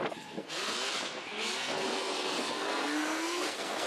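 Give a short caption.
Rally cars at full throttle, engines revving up hard and dropping back at each gear change, in several separate passes that switch abruptly from one to the next.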